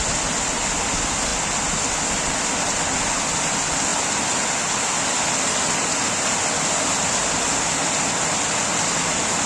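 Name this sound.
rain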